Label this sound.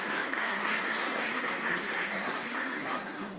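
applause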